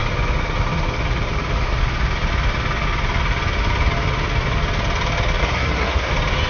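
Honeybees humming steadily over an open hive box, heard over a steady low rumble.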